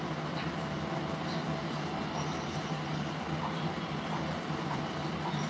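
Steady machine hum with an even hiss, from some running appliance, with a few faint short sounds on top.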